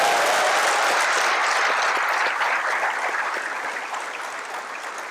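Auditorium audience applauding, loudest at the start and slowly dying away.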